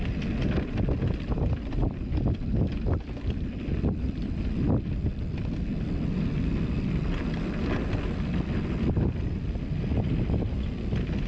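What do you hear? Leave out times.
Wind buffeting the microphone over the rumble of a GT Avalanche mountain bike's tyres on a rough dirt trail.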